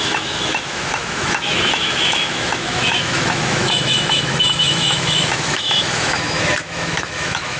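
Butcher's cleaver chopping goat meat and bone on a wooden log chopping block: a run of sharp chops, roughly two a second. Behind them a motor vehicle engine runs, louder in the middle, and a few short high beeps sound.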